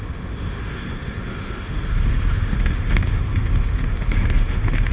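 Car interior noise while driving slowly: a steady low rumble of engine and tyres, getting louder about two seconds in, with a few faint knocks about three seconds in.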